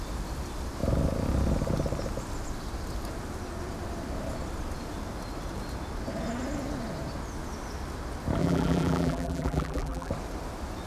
two trees, piramida - creaking trees
strong wind, beautiful creaking
Maribor, Slovenia, 8 March 2013